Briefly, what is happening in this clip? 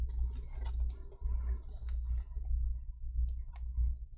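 Irregular small clicks and light knocks of plastic and metal parts being handled as a laptop's heatsink-and-fan assembly is fitted onto the motherboard, with a steady low hum underneath.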